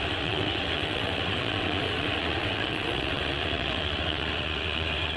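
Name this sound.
truck engine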